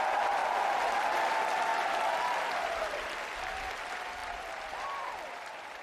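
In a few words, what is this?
audience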